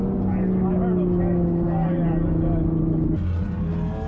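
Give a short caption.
Drift car's engine heard from inside the cabin, revving up and down repeatedly through a drift run.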